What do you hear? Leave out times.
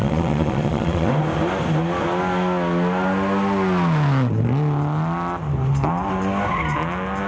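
Lada 2105 rally car's four-cylinder engine running steadily at a fast idle.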